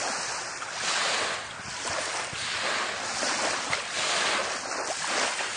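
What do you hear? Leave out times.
Small surf washing onto a sandy beach.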